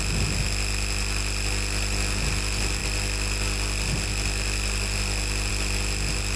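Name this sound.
whiteboard marker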